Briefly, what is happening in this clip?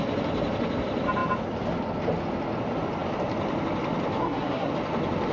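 Steady engine and road noise inside the cab of a Peterbilt semi truck cruising at highway speed. At this speed, in the higher gears, the driver says the knocking heard in the lower gears goes away.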